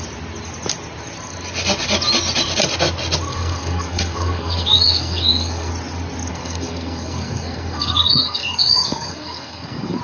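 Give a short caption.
Hand pruning saw cutting through magnolia branches in several spells of quick back-and-forth strokes. Small birds chirp briefly between the spells.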